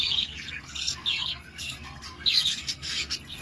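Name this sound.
parrot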